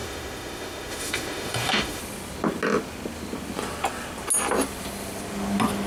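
A handful of short clinks and knocks as a metal square and wooden blocks are set down and handled on a metal drill press table.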